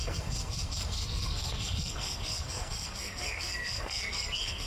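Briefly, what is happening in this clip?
Steady pulsing chorus of cicadas in the pines, with a few short bird chirps and footsteps on a dirt path.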